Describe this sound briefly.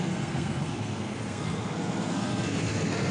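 City road traffic: a steady rush of passing cars and other motor vehicles.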